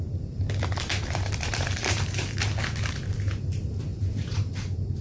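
Crinkling wrapper of a packet of chocolate wafers, handled and opened by hand: a dense run of crackles for a couple of seconds from about half a second in, then scattered crackles.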